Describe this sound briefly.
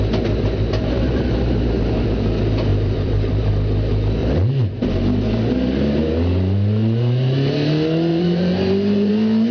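Honda CBR954RR Fireblade inline-four motorcycle engine swapped into a Subaru 360, heard from inside the cabin.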